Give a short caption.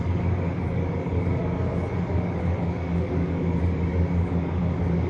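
Steady electric hum of ventilation fans.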